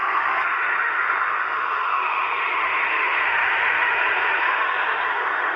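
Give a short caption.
Dapol Class 68 model locomotive's DCC sound decoder playing its diesel engine running sound through the model's small onboard speaker as it moves: a steady, hissy drone.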